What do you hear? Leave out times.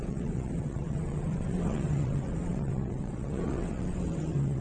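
Motorcycle engine running while riding, its pitch rising and falling repeatedly with the throttle, with wind noise on the microphone.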